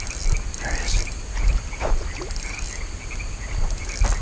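Crickets chirping in a steady night chorus, with repeated short chirps. Under it there is a low rumble and a few soft knocks from movement and handling.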